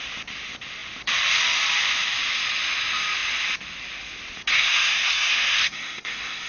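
FM radio static from a Sony Ericsson phone's FM tuner, stepped between frequencies where no station comes in. The hiss gets louder for two stretches of one to two seconds each and is cut by brief dropouts as the tuner steps.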